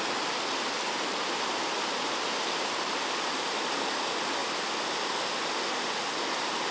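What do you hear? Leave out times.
Upper Sacramento River, running high after rain, rushing over rocks in a fast whitewater riffle.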